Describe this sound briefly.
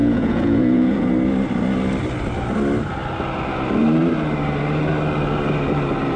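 Dirt bike engine under hard use, revving up and dropping back again and again as the throttle is worked through the trail's corners and gear changes.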